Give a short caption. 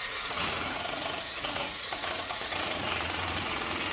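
Jackhammer running steadily as it breaks up floor tiles and the mortar bed beneath them.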